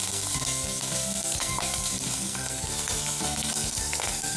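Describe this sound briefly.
Spice-coated boiled clam meat frying in hot oil in a pan: a steady hard sizzle with frequent sharp pops as the meat spatters, while a metal spoon scrapes it off a plate and stirs it in.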